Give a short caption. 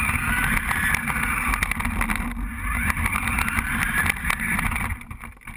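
Remote-controlled toy car's motor whining, its pitch rising and falling over and over as the car speeds up and slows down, over a steady low rumble.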